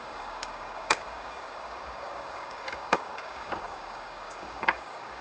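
Ratchet tie-down strap being released: three loud, sharp clicks of the metal ratchet buckle about two seconds apart, the last one doubled, with a few fainter ticks between.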